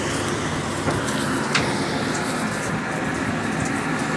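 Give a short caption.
Small boat's engine running steadily.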